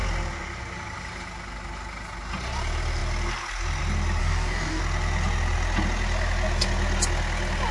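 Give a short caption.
Backhoe loader's diesel engine running hard under load as the front bucket pushes into and lifts soil.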